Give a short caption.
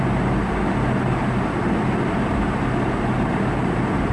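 Steady low hum and background noise with no speech, and a couple of faint clicks.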